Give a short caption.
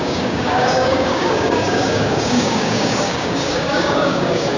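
Indistinct chatter of people in a large indoor hall, over a steady noisy hiss, with no single voice standing out.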